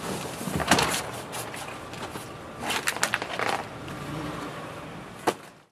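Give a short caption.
A deflated Saturn SK470 inflatable boat being pulled from its box, rolled along a wooden dock and unrolled: its PVC fabric rustles, with scattered knocks and thuds from its fittings and handles on the decking.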